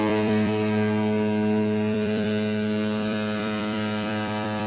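A ship's air whistle sounds one long, steady, low blast. This is the prolonged blast of the one-long, two-short signal a ship gives when its steering has failed and it is not under command, warning other vessels to keep clear.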